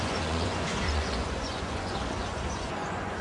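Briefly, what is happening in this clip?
Steady outdoor ambience: an even noise with a low rumble, and faint short high chirps scattered through it.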